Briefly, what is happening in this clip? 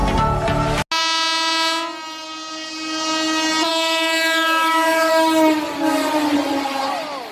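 Locomotive horn sounding as a train approaches.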